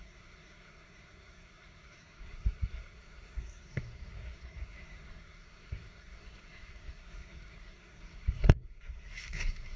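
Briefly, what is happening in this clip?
River water sloshing and splashing around legs as someone wades through a shallow, rocky river, over a steady low rush of flowing water.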